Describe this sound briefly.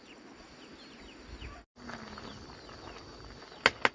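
Chickens clucking and chicks peeping.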